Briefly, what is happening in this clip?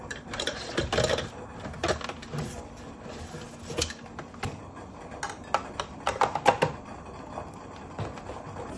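Scattered light clicks, taps and clatter of kitchen things being handled.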